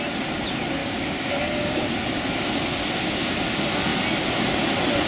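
Heavy ocean surf breaking and washing over jagged lava rocks: a steady rushing noise that swells slightly toward the end.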